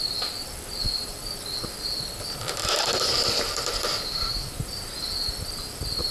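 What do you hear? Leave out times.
Crickets chirping steadily in an even, high-pitched pulse, with a few brief rustles and knocks.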